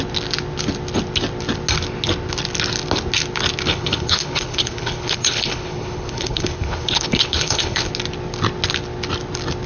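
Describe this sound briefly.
A fork mashing a ripe banana in a bowl.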